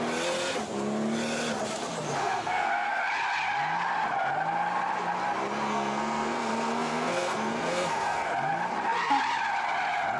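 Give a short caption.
Nissan Cefiro A31 drift car heard from inside the cabin: its engine revs rise and fall over and over as it slides, with tyres squealing.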